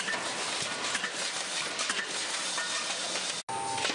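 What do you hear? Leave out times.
Automatic can-making press running: a loud, dense mechanical noise full of sharp clicks.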